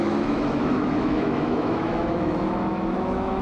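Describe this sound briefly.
TVR Griffith race car's V8 engine. Its pitch drops sharply as the car passes.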